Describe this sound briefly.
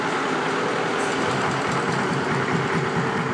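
Stationary gasoline engine running as its shifted gear engages and starts the foghorn's air compressor.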